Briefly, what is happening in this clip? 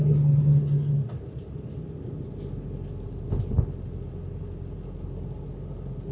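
Mitsubishi Delica D:5 heard from inside the cabin while driving on a wet road: a steady low rumble of engine and tyres.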